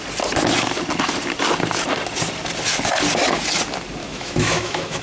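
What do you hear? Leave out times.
A cardboard toy box being handled and turned over in the hands.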